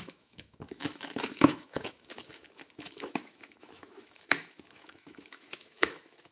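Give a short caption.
A cardboard shipping box being opened by hand: packing tape tearing and packaging crinkling, with three sharp snaps along the way.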